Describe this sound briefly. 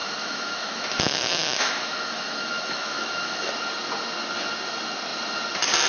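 MIG welder arc crackling in three short bursts as tack welds are laid on a steel exhaust pipe.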